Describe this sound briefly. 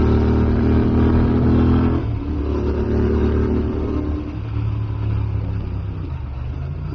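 Royal Enfield Interceptor 650's 648 cc parallel-twin engine through Enfield Precision silencers with the baffles out, heard from the rider's seat: snappy and snarly, it accelerates through the gears, rising in pitch with a brief dip at each upshift.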